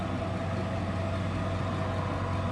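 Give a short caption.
Kubota DC-70Plus combine harvester's diesel engine running steadily with a steady higher whine above it.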